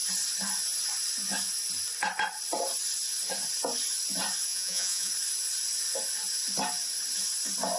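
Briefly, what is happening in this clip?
Chopped onion and garlic sizzling in hot oil in a wok, a spatula scraping and stirring them around the pan in quick repeated strokes.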